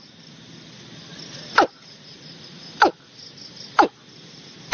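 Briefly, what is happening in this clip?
Watercock calling.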